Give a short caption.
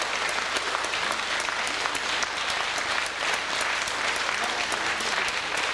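Concert audience applauding steadily: a dense, even patter of many hands clapping.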